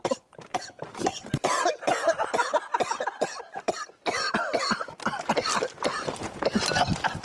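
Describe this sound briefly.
Men coughing, spluttering and gasping in a rapid, ragged run after eating a heap of wasabi: the burning heat of the wasabi setting off the coughing fit.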